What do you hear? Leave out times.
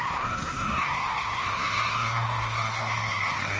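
Historic rally car engines revving hard, the note climbing in pitch and dropping back at each gear change several times over, with tyre noise as the cars slide through the corners.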